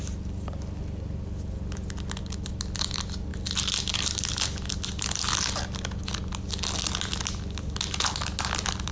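A foil booster-pack wrapper of Yu-Gi-Oh! trading cards being torn open and crinkled by hand. It comes in two spells of crackling, about two and a half and six and a half seconds in, over a steady low hum.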